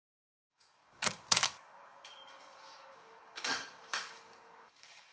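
Kitchen handling sounds at a double-door fridge: two sharp clicks about a second in, a faint steady hum, then two more knocks around three and a half seconds in.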